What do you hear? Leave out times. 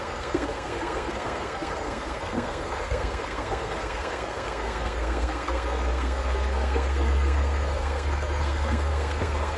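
Shallow river running over a stony riffle: a steady rushing babble of water.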